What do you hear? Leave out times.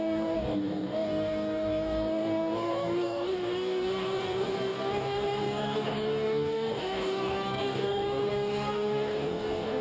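A TC Mouras touring car's engine at speed, heard from the onboard camera inside the cockpit.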